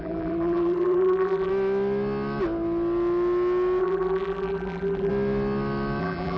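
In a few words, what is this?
car engine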